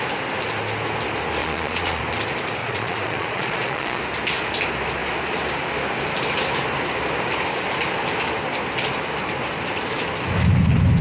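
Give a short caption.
Heavy rain falling steadily on garden plants.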